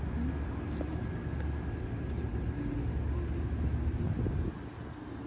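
Outdoor city street noise picked up on a phone microphone while walking: a steady low rumble of traffic and wind, easing briefly near the end.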